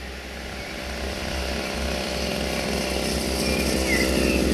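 Distant diesel train's engine rumble, swelling steadily louder as it approaches.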